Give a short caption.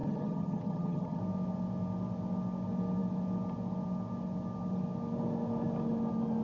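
Regional jet's turbofan engines heard from inside the cabin while taxiing: a steady hum with several steady whining tones over it and a faint higher whine that slowly rises and falls.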